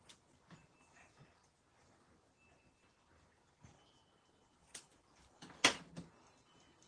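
Scissors snipping the tails of a sheer ribbon: a few faint short snips and clicks, the loudest about five and a half seconds in.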